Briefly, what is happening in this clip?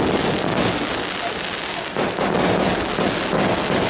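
New Year's Eve fireworks going off.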